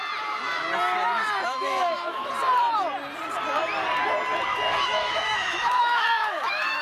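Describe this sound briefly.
A crowd of spectators cheering and shouting encouragement to runners, many voices overlapping with some long held yells. It opens with a loud, close burst of noise.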